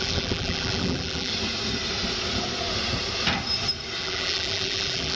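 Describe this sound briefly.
BR Standard 8P three-cylinder Pacific steam locomotive 71000 Duke of Gloucester moving slowly.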